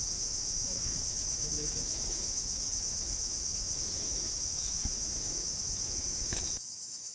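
Steady, high-pitched buzzing chorus of insects that runs without a break. Under it is a low rustling hiss that drops away suddenly about six and a half seconds in.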